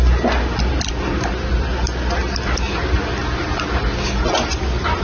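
Small irregular clicks and taps of fingers handling a smartphone: pressing on its glass back cover and fitting the SIM tray, over a low steady hum.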